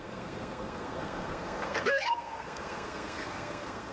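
Road traffic noise as a Magen David Adom intensive-care ambulance drives by; about halfway through, its siren gives one short rising whoop that levels off into a brief steady tone.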